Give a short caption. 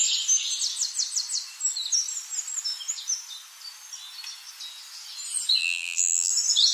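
Songbirds calling: high-pitched chirps and fast, buzzy trills in overlapping phrases.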